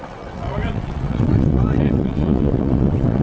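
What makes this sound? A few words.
wind noise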